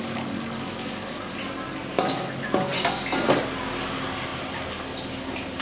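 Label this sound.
boiling water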